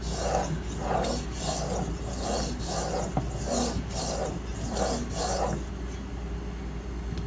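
Steel kitchen knife blade, held at a fixed angle by a clamp-on guide, stroked back and forth with light pressure across the 3000-grit side of a Suehiro SKG-27 whetstone slick with slurry. It makes a steady rasping scrape about twice a second, and the strokes stop about five and a half seconds in.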